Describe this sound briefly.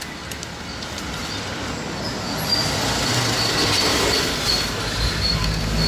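A motor vehicle passing by.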